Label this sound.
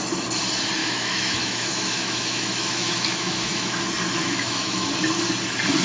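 tap water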